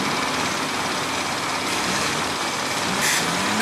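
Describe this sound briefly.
Diesel engine of a large wheeled log loader revving up and down as its hydraulic grapple works a load of logs off a log truck.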